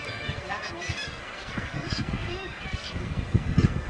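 A seabird colony calling: many short, harsh, overlapping calls from birds on the cliff, over a low rumble.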